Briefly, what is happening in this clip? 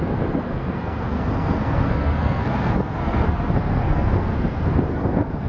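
2016 Buick Cascada convertible driving with its top down: steady road, wind and traffic noise.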